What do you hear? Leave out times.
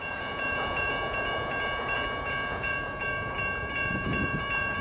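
Railroad grade crossing warning bell ringing steadily while the crossing lights flash, over a low rumble.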